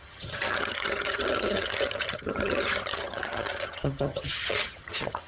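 Typing on a computer keyboard: a run of quick key clicks starting about half a second in, thinning out to a few louder clicks near the end.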